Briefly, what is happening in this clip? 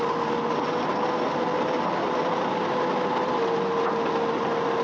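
Hitachi Zaxis 210F amphibious excavator running.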